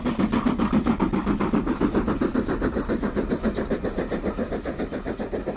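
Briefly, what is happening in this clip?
BR Standard Class 4 2-6-0 steam locomotive 76079 approaching and passing with a train of coaches, its exhaust beating in a rapid, even rhythm.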